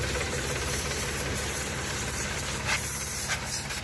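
Sonalika DI 35 three-cylinder diesel tractor idling steadily at about 700–750 rpm, powering the spray machine, under the hiss of a pressurised water jet spraying onto a motorcycle.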